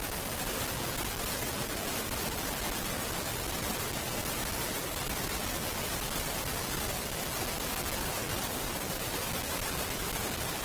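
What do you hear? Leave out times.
Steady, loud hiss of static, like white noise, unbroken and unchanging, strongest in the high treble.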